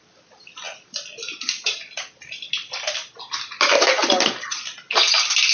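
Rustling and shuffling as people move and clothing rubs close to the microphone, in irregular crackles that are loudest about four seconds in.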